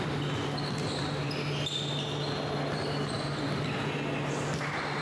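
Basketball game sounds echoing in a large gym: the ball bouncing on the hardwood court and sneakers squeaking, over a steady low hum.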